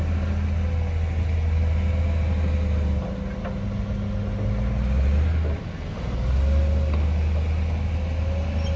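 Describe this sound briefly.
Bulldozer's diesel engine running hard and steady, with a thin wavering whine above the engine note and a couple of sharp clanks. The engine sound drops off briefly a few times.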